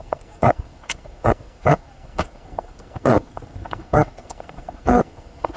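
A spring-loaded desoldering pump (solder sucker) snaps about eight times at irregular intervals, each stroke a short sharp suck of air as it pulls molten solder off the old filter capacitors' leads on the circuit board.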